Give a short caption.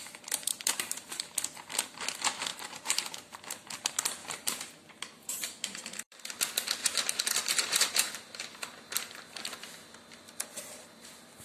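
Flour pouring into a glass mixing bowl on a kitchen scale.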